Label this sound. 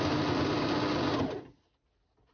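sewing machine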